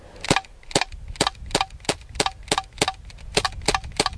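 CO2 BB pistol fired in rapid semi-automatic succession, about fourteen sharp cracks, two to three a second, each with a short metallic ring, emptying the magazine.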